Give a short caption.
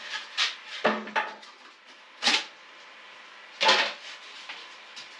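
A few knocks from a plastic barrel lid being handled.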